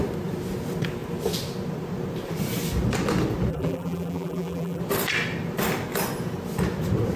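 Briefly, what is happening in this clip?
Raw eggs being beaten with a metal fork in a glass bowl: rapid clicking of the fork against the glass.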